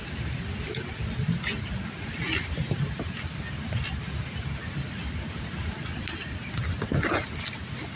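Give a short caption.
Bamboo leaves and twigs rustling, with scattered small clicks and snaps.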